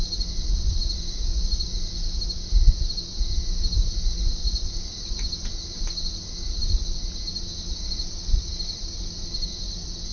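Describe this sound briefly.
Crickets chirping in a steady night chorus of fast, high pulses.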